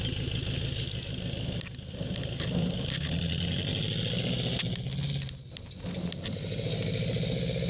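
Off-road trials 4x4's engine running under load on a muddy climb, its note rising and falling with the throttle. It drops away briefly about five and a half seconds in, then builds back up. A few sharp knocks come just before the dip.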